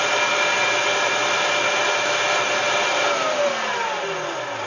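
Electric meat grinder with a sausage-stuffing tube running steadily, then switched off a little over three seconds in as the casing is nearly filled, its motor winding down with a falling whine that dies away at the end.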